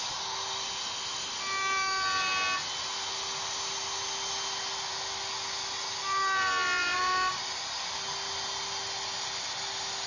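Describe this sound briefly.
CNC router spindle running with a steady whine as a dovetail bit makes a slow test cut of through-dovetail tails in a mahogany drawer side.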